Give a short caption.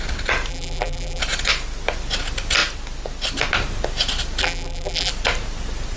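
Mora Bushcraft Force stainless-steel knife shaving a point on a dry, hard wooden stick.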